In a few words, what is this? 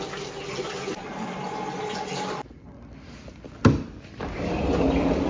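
water tap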